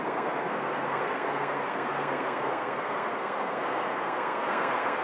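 Steady outdoor rushing noise with a faint low hum underneath, unchanging throughout.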